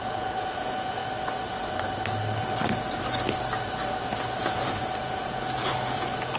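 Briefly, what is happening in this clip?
Hands handling the metal hard drive caddy from a Panasonic Toughbook CF-51 laptop.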